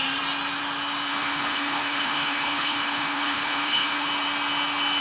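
Dongcheng DCMY185 20V cordless 7-inch circular saw running free with no load at full speed, a steady whine, its blade turning at about 4,300 rpm.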